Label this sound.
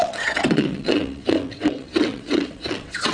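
ice crunching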